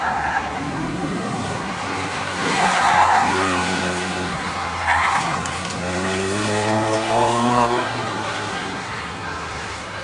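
2008 Porsche 911 Turbo's twin-turbo flat-six, a wailing growl, revving up and falling back again and again as the car is driven hard through autocross cones, with the tyres squealing briefly in places. It grows fainter over the last couple of seconds as the car moves away.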